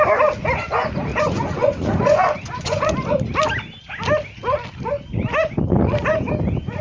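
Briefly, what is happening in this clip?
Several dogs barking and yipping in quick, overlapping calls.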